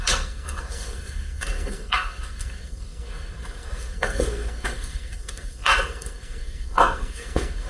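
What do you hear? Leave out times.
Hand tool knocking against the MGB's rear axle filler plug as it is refitted and tightened.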